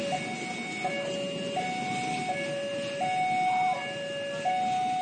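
Railway level-crossing warning alarm sounding its two-tone signal, switching between a lower and a higher note about every 0.7 s. The rumble of the Logawa passenger train's coaches rolling past runs beneath it.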